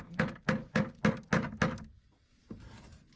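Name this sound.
rooster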